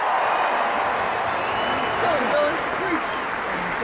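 A large arena crowd applauding and cheering, with scattered shouts and whoops over steady clapping.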